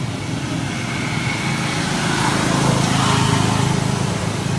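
A motor vehicle engine running, growing louder to a peak about three seconds in and then easing off slightly.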